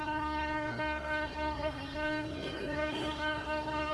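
Air horn of an approaching Indian Railways WAP7 electric locomotive sounding one long blast at a single steady pitch, cutting off near the end, over the low rumble of the train.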